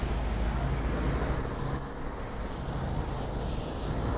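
Twin 150 hp outboard motors running steadily with the boat underway, a low engine drone under the rush of churning wake water and wind buffeting the microphone.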